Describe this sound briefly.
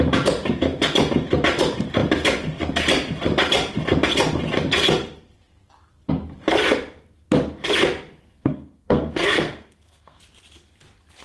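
A hand plane cutting across a partially air-dried Atlantic cedar board in quick, short strokes, scraping off shavings to bring the board down to thickness.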